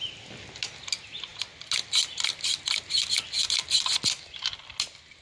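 Ruger Wrangler single-action .22 revolver being unloaded and reloaded by hand: a run of sharp metallic clicks as the cylinder is turned chamber by chamber, several clicks a second through the middle of the run.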